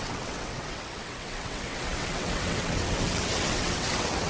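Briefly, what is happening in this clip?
Ocean surf breaking and washing up a sandy beach.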